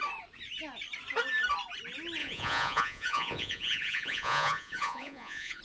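Domestic goose honking now and then among rapid high peeping calls, the distress peeps of a lost gosling.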